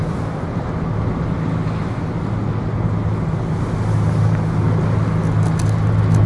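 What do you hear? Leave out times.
Water taxi's engine droning as the fast boat approaches on the river: a steady low hum that grows slowly louder.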